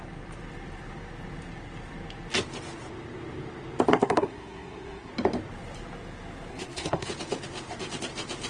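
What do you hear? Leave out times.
Kitchen tap water running into a sink while a bowl is rinsed by hand, with a few knocks of crockery.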